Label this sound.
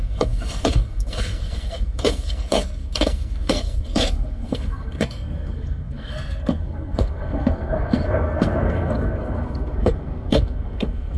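spoon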